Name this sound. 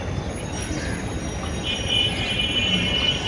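chirping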